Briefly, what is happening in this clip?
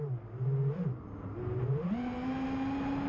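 FPV freestyle quadcopter's Emax Eco 2207 1700 KV motors on 6S with T-motor tri-blade props, whining as they are flown hard. The pitch swoops up and down constantly with the throttle.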